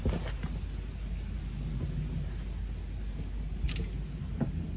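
A few faint clicks and light knocks of wooden boards being handled and set in place, over a steady low rumble.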